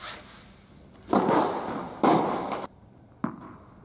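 Tennis ball struck hard with a racket, two sharp cracks a little under a second apart, each ringing out in the echo of an indoor tennis hall, followed by a softer knock near the end.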